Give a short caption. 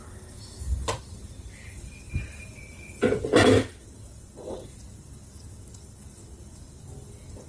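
Kitchen handling sounds: a few soft knocks and clatters as chicken leg pieces are put into a nonstick pot of masala broth and a wooden spatula moves them.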